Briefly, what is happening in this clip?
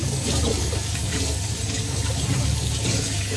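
Kitchen tap running steadily into a sink, water splashing.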